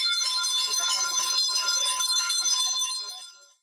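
A temple bell ringing continuously during a harati (camphor-lamp offering), with voices beneath it; the sound fades out shortly before the end.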